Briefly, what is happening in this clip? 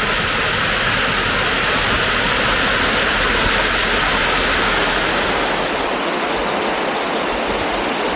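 Fast-flowing mountain stream rushing over rocks, a steady hiss of water.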